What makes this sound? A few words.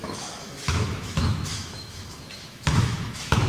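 thud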